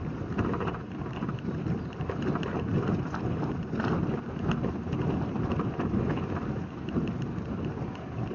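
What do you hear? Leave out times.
BMW roadster driving slowly over a cobblestone street, heard from inside the car: an uneven rumble of tyres on stone, with small knocks from the bumps, over the engine.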